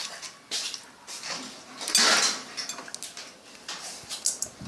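Crab shells clicking and clattering against a ceramic bowl as hands pull apart pickled crabs, with wet squelches of the sauce. The loudest clatter comes about two seconds in.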